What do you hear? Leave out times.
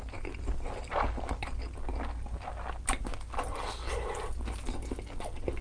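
Close-miked eating sounds: slurping instant noodles and chewing.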